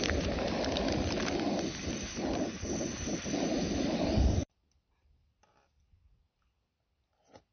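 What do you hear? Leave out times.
Small gas canister camping stove burning full under a metal mug of water at a hard rolling boil: a steady burner roar with bubbling crackles and pops.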